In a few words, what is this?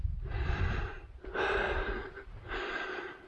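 breathing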